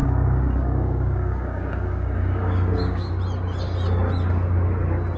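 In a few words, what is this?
engine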